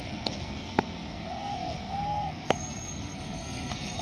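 Open-air background noise with three sharp clicks and a few faint short calls in the distance.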